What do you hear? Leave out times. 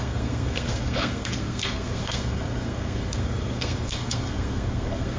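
Light, irregular clicks and crackles of small cardstock pieces being handled and pressed together with foam tape, with the tape sheet picked up and set down, over a faint steady hum.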